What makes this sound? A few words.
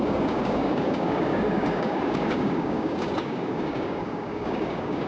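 train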